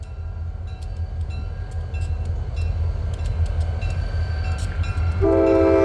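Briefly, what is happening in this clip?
Air horn of a Wisconsin & Southern EMD diesel locomotive sounding for a grade crossing.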